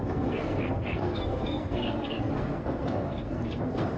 Wyspa Sobieszewska, Gdańsk, Poland - Most i ptak
Dźwięki mostu i ptaków. rec Rafał Kołacki
24 May 2016